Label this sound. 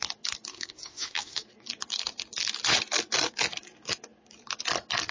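foil wrapper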